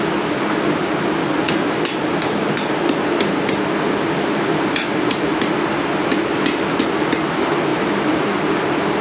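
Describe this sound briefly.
Hand hammer striking a small red-hot steel piece held in tongs on an anvil, in several quick runs of light blows with short pauses between them, over a steady background hum and hiss.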